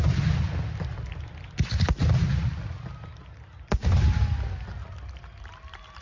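Fireworks: aerial shells bursting with sharp bangs, four reports in all, two of them close together about one and a half seconds in. Each bang is followed by a deep rolling rumble that slowly dies away.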